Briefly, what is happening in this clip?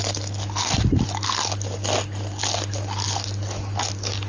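Crunchy orange flakes being bitten and chewed close to the microphone.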